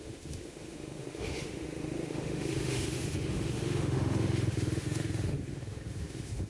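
A motor engine hums steadily, growing louder to a peak about four and a half seconds in and then easing off as it passes. Light scraping of a cord being pulled through a wire fan cage runs alongside.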